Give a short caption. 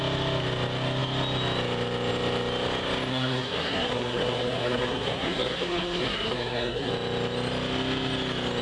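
1977 Koehring 700 wheel trencher's engine running steadily under load while the digging wheel cuts a trench.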